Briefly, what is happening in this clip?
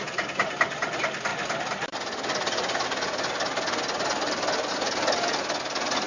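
Vintage tractor engines running as decorated tractors drive slowly past, with a rapid, even knocking beat.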